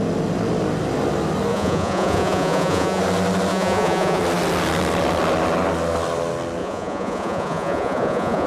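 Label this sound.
motorcycle engine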